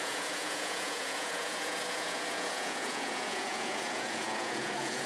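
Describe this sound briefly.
Tour-Type modified race cars running at racing speed around a short oval, their V8 engines blending into a steady, loud drone.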